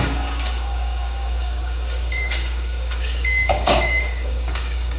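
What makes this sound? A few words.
microwave oven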